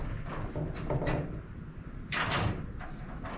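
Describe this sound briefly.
Clicks, knocks and clatter of a K&J collapsible dog crate being handled and fitted together: panels, rails and latches knocking against each other.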